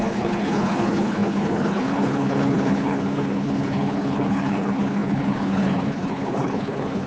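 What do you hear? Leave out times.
Yamaha WaveBlaster personal watercraft's two-stroke engine running at speed, its pitch stepping up and down as the throttle changes, over the hiss of water spray from the hull.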